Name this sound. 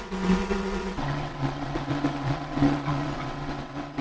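yarn handling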